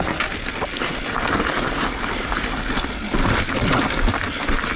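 Mountain bike moving over rough trail ground: irregular clicking and rattling from the bike and tyres, with a few louder knocks about three and a half seconds in.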